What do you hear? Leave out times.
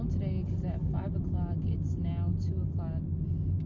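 Steady low rumble of a car's engine and tyres heard from inside the cabin while driving, with a woman's voice talking over it.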